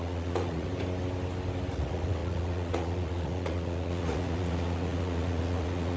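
A steady mechanical hum with several level tones, under about five short sharp clicks that come at uneven intervals: chess moves being made on the board.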